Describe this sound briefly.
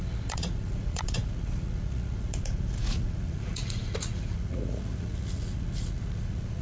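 Scattered clicks of a computer mouse and keyboard, about ten at irregular intervals, as a command is copied and run, over a steady low hum.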